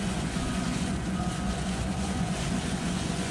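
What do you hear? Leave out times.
Volvo excavator's diesel engine running steadily, driving a hydraulic mower head that cuts through tall grass and reeds with a constant hiss.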